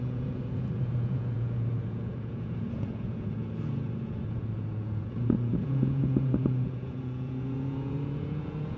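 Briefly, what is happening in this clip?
2021 BMW S 1000 R's inline-four engine through its stock exhaust, heard onboard while riding.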